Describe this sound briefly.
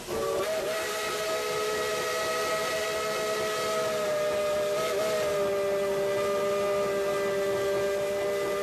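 Steam locomotive chime whistle sounding a chord of several notes, blown almost continuously in long blasts.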